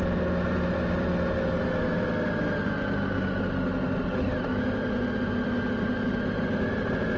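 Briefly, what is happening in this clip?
Triumph Sprint's three-cylinder engine running on the move at steady revs, heard from the bike with wind noise underneath.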